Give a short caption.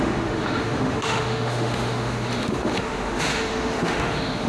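Footsteps on hard floors and the knocks and clicks of doors being handled.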